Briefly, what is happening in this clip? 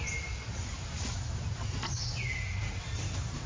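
Outdoor ambience: a steady low rumble with birds calling a few times, short chirps and sweeping calls, and scattered light clicks.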